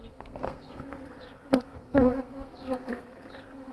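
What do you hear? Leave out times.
Honey bees buzzing around an open hive, the hum wavering up and down in pitch as individual bees fly close past.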